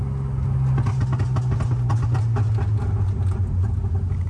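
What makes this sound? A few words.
car engine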